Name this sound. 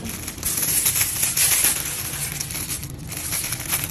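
plastic bag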